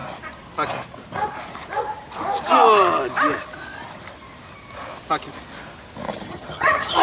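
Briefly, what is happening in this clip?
Dog vocalizing in short, irregular bursts while gripping a padded bite suit during bite-work training.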